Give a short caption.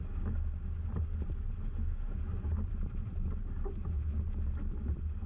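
Wind buffeting the microphone of a camera mounted on a Weta trimaran under sail, over water rushing and splashing along the hulls.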